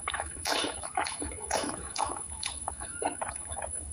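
Close-miked chewing and wet mouth sounds of people eating soft fried eggs: irregular sticky smacks and clicks, the loudest about two-thirds of a second in and again near the middle.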